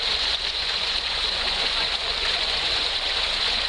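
Steady rushing of a small woodland stream, an even hiss with no breaks.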